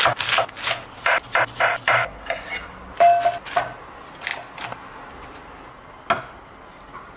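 Salad being made in a glass bowl: a quick run of taps, clatters and knocks as ingredients and utensils hit the bowl, with one short ring about three seconds in, then fewer, lighter knocks.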